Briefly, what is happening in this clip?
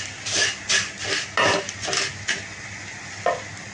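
Wooden spatula stirring fine vermicelli frying in a metal kadhai, scraping and knocking against the pan in quick irregular strokes.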